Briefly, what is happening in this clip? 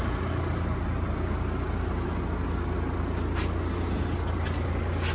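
Steady low mechanical hum of machinery running aboard the boat, heard inside a cabin, with a few faint clicks.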